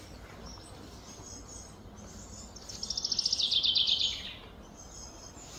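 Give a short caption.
Birds chirping and calling over steady low background noise.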